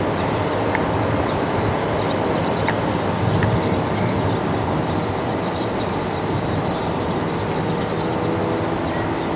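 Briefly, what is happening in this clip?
Distant fighter jets taxiing at low power: a steady jet engine rumble and hiss with a faint wavering whine.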